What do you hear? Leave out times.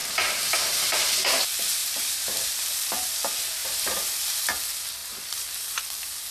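Chopped onions and hot pepper sizzling in a stainless steel skillet, with a wooden spatula stirring and tapping against the pan in short, irregular clicks and scrapes.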